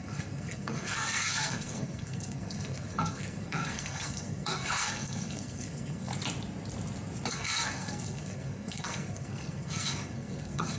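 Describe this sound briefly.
Wooden spatula stirring and turning chicken pieces through wet masala in a nonstick pot.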